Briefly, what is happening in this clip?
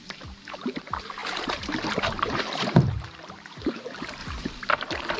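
Water sloshing and splashing around a kayak.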